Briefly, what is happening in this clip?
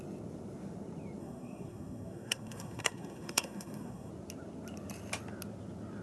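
Low steady lapping of lake water around the kayak, with a handful of sharp metallic clicks from the fishing rod and reel being handled as the line is lifted out of the water.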